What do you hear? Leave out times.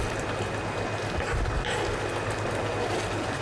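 Wooden spoon stirring simmering risotto in a nonstick frying pan, faint.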